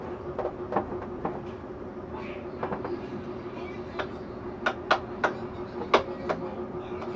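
A metal spoon clinking and scraping against a ceramic bowl and plate while eating, in irregular sharp clicks, several of the loudest coming close together about five to six seconds in, over a steady low hum.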